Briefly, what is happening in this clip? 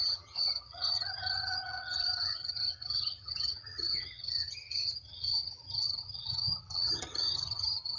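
Cricket chirping steadily, a fast, even run of high-pitched pulses without a break.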